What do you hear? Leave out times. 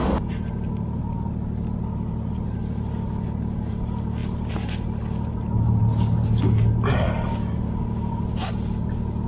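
Yamaha VMAX SHO 250 outboard, a V6 four-stroke, running at idle with a steady low hum.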